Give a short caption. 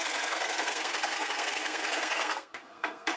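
Hand saw cutting through pallet wood: a dense, continuous rasping with a few brief pauses.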